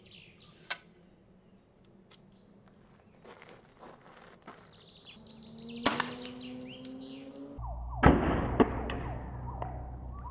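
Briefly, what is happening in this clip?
Birds chirping.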